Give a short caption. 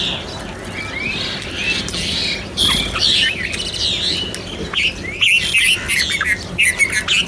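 A flock of house crows cawing and red-vented bulbuls chirping as they feed together, with many short overlapping calls.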